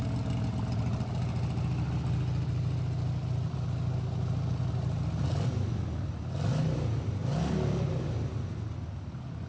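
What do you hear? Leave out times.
Harley-Davidson Sportster 1200's air-cooled V-twin idling steadily through Screamin' Eagle exhausts.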